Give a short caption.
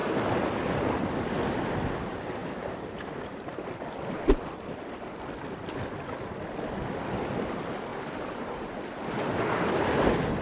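Sea waves surging and breaking against a rocky shore, with wind buffeting the microphone.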